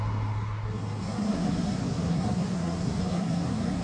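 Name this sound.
combine harvester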